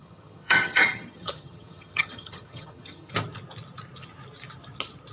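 Two sharp knocks about a second in, then bread dough being kneaded by hand on a granite counter, with soft slaps and small irregular clicks.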